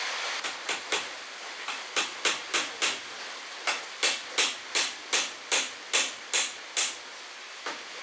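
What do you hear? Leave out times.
A hammer driving nails into wooden boards.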